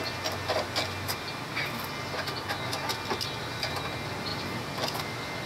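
Irregular light metallic clicks and taps of a hand tool and hands working at a rusty golf-cart brake drum and hub, over a steady low hum.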